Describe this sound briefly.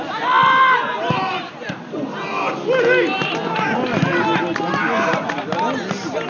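Several men's voices shouting and calling over one another on a football pitch during a goalmouth scramble from a high ball into the box.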